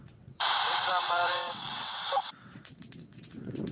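A voice over a two-way radio: about two seconds of speech in hiss that cuts in and out abruptly, about half a second in. Faint crackle and wind noise follow.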